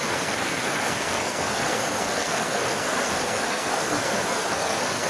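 Torrential rain pouring onto corrugated tin roofs and flooded ground, a dense, steady hiss.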